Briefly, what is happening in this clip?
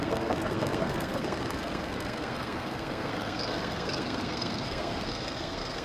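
Steady outdoor noise of wind and breaking surf.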